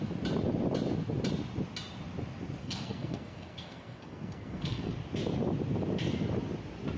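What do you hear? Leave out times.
Construction site noise.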